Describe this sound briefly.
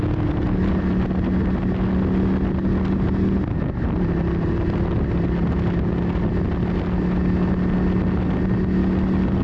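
Yamaha R1 crossplane inline-four with a Toce aftermarket exhaust, heard from the rider's seat while cruising under steady throttle, with wind rushing over the microphone. The engine note steps down at several gear changes.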